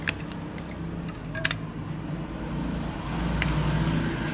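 A few sharp little clicks and taps as a rubber-banded smartphone is handled and pressed in the hands, over a steady low hum.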